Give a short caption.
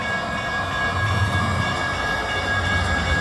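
TriMet MAX light-rail train approaching and rolling past at low speed, towing a broken-down Type 5 car whose brakes have been released. It grows steadily louder.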